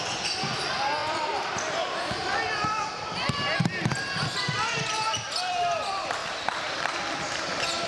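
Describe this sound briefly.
Basketball game sound in a gym: a ball bouncing on the hardwood floor and sneakers squeaking, over the background chatter of players and spectators.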